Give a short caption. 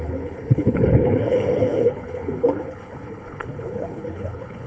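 Underwater ambience.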